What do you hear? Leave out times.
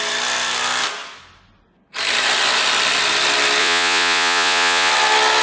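Cordless impact drivers, a Flex FX1371 and a DeWalt DCF887, hammering 6-inch GRK RSS structural screws into stacked OSB subfloor under load.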